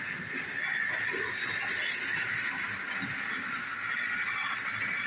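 Two battery-powered toy train engines running along plastic track: a steady motor whir with the rattle of their wheels on the track, dropping away near the end as they move off.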